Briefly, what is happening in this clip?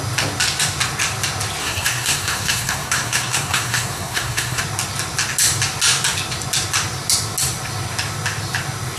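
Wooden chopsticks beating eggs in a ceramic bowl: a quick, uneven run of clicks as the sticks strike the side of the bowl.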